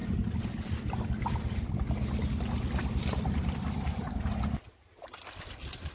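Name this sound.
water splashing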